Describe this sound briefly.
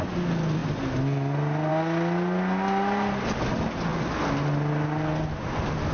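Infiniti G35 coupe's 3.5-litre V6, heard from inside the cabin, accelerating through the gears of its manual gearbox.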